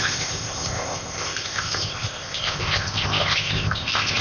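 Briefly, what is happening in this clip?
Tap water running and splashing into a metal pot of boiled burdock root in a stainless-steel sink, cooling the burdock under running water.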